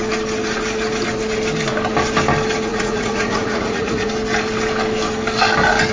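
A utensil scraping and rubbing the browned bits off the bottom of a stainless-steel sauté pan in white wine, deglazing the pan. A steady low hum runs underneath.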